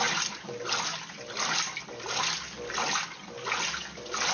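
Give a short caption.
Consul CWL16 top-load washing machine agitating.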